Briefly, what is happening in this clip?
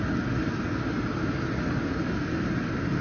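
Kitchen exhaust fan running steadily: a low rush of air with a faint steady tone above it.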